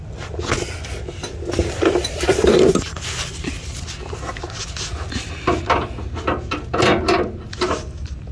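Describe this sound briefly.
Metal hand tools clinking and rattling, with scattered sharp clicks and a few louder bursts of clatter, as a wrench works on the bolts of a bracket under the car.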